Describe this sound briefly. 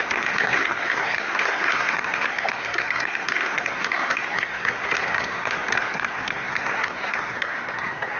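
Audience applauding.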